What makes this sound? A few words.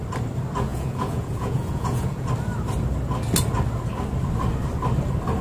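marker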